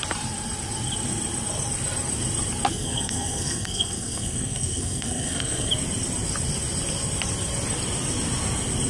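Crickets or other night insects trilling in one steady high-pitched tone, with a few sharp clicks and snaps here and there.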